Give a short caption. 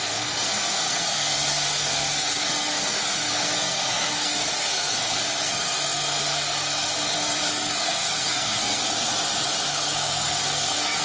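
Three-spindle CNC router running as it carves a board: a steady high-pitched hiss and whine from the spindles and cutting.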